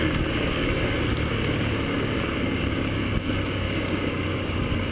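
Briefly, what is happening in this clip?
Yamaha XTZ125's single-cylinder four-stroke engine running while riding, its pitch rising and falling several times as the bike speeds up and shifts.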